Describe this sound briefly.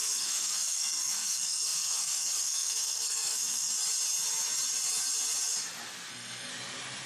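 A construction power tool running with a steady, high-pitched hiss.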